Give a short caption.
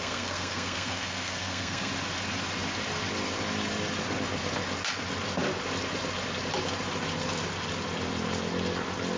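Pork, shimeji mushrooms and onion sizzling in a frying pan as they are stir-fried with chopsticks, with a few sharp clicks of the chopsticks against the pan.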